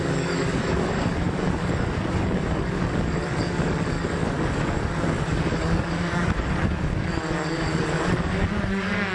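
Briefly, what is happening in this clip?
Quadcopter's electric motors and propellers buzzing in flight, heard close through its onboard camera.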